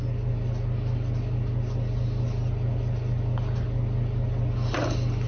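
A steady low hum, with faint strokes of a brush pen on a paper marker pad and one brief sound about five seconds in.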